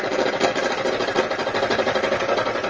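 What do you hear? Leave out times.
Linemar J-2734 toy live-steam engine running steadily, its piston and flywheel making a fast, even chuffing rhythm.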